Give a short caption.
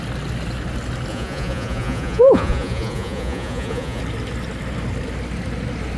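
Backyard pond waterfall running with a steady rush of falling water.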